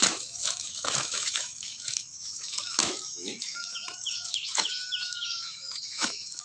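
Paper cement-sack wrapping and packing tape being torn and crinkled as a parcel is ripped open, a rapid series of sharp rips and crackles.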